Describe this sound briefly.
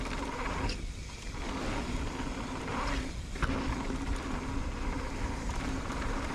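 Mountain bike rolling fast down a dirt and gravel trail, with steady wind rush on the microphone and tyre and bike rattle. The noise briefly drops away several times.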